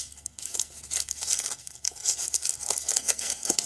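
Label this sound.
foil wrapper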